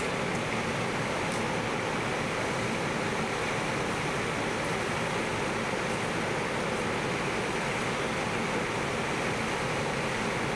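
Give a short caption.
Steady, loud rushing noise of engine-driven rescue equipment running at a crash scene, with no distinct beat.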